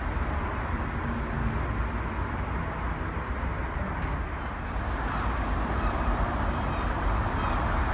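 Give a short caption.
Steady outdoor background noise.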